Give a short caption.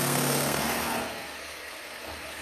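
Lightweight Hilti jackhammer hammering its chisel into a tiled masonry wall: a loud, rapid, continuous hammering.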